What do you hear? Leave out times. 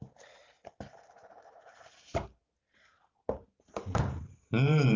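Cardboard smartphone box being handled and opened: a run of light knocks and taps, with a few brief scrapes as the lid slides.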